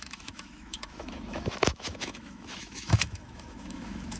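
Handling noise from a phone being moved about inside a car: a few knocks and bumps, the loudest a little after three seconds in, over a steady low rumble.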